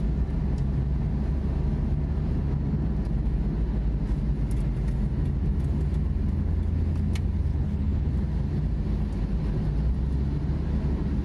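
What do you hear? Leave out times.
Car cabin noise while driving on a wet road: a steady low rumble of engine and tyres, heard from inside the car.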